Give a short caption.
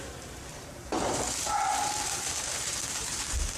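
Podi dosa sizzling on a hot nonstick tawa.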